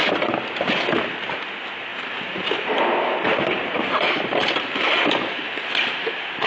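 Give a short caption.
Irregular clattering knocks and scrapes of apples being handled rapidly on a metal rack. They come in clusters with quieter stretches between.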